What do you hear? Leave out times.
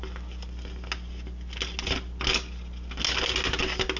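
A few light clicks and taps of handling.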